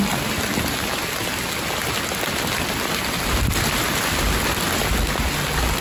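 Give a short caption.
Steady summer rain, an even soft patter.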